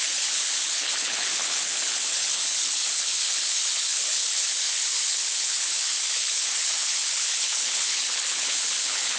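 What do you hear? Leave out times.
Ground fireworks burning with a loud, steady hiss and no distinct bangs.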